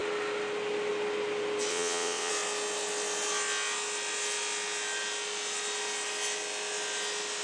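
Table saw running with a steady hum and ripping 3/8-inch Baltic birch plywood for drawer sides. The cutting hiss grows brighter about one and a half seconds in and then holds steady.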